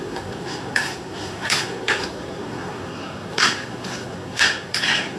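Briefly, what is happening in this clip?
Knife cutting a tomato on a plate: irregular sharp clicks and taps of the blade against the plate, a few of them louder strikes, over a faint steady low hum.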